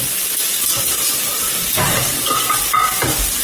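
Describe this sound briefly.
Chicken and thin slices of red meat sizzling steadily on an electric tabletop grill plate.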